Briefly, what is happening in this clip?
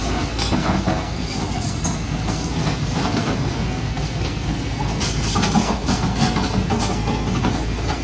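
Kobelco SK200 hydraulic excavator's diesel engine running steadily as the machine tracks and swings.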